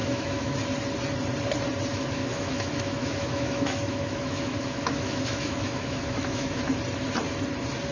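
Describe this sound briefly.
Steady machine hum with a constant whine, over faint scrapes and taps of a wooden spatula stirring squid in a wok.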